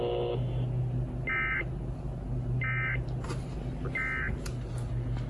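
Emergency Alert System end-of-message (EOM) code played over a radio speaker: three short data-tone bursts about 1.4 seconds apart, marking the end of the alert message. Before them, a steady tone cuts off less than half a second in.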